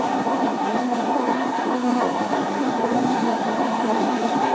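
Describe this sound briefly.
Steady background hum and hiss of the room.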